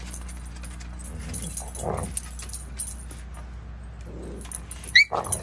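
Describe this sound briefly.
Dogs yipping and barking in short bursts while playing.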